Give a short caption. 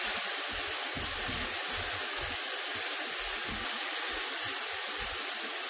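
Water poured into a hot oiled frying pan, sizzling with a loud, steady hiss as it boils off in steam.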